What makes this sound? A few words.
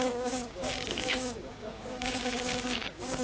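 fart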